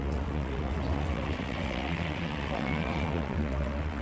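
Steady low rumble of outdoor road traffic, with faint voices in the background.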